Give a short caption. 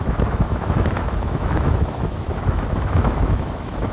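Wind buffeting the microphone of a fast-moving vehicle, mixed with its road and engine noise, fluttering unevenly in loudness.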